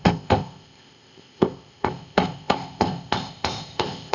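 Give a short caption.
Steel claw hammer driving nails through a steel Simpson Strong-Tie H1 hurricane clip into the wood of a truss and top plate. A run of about eight blows, a short pause.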